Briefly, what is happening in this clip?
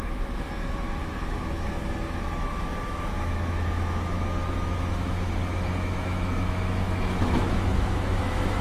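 Running sound inside a JR East E231 series motor car with its original Mitsubishi IGBT VVVF inverter: inverter and traction-motor tones held over steady wheel-and-rail rumble.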